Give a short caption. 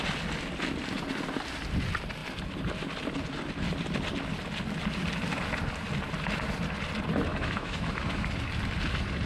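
Mountain bike rolling over a rocky, gravelly trail: a steady crunching and crackling of tyres on loose stones, with scattered clicks and rattles.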